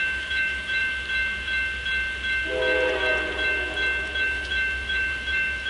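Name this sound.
crossing bell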